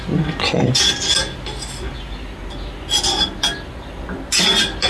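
A metal-and-silicone kitchen utensil tapping and scraping lightly in a small nonstick skillet, pushing a melting pat of margarine spread around the pan: a few short, separate clicks and scrapes.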